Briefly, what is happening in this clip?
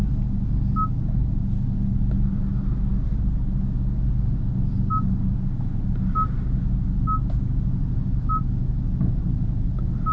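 About fourteen short, single beeps at one pitch, spaced irregularly, from the Genesis G70's controls as settings menus are stepped through. Underneath is a steady low hum from the car's 2.0-litre turbo four-cylinder idling.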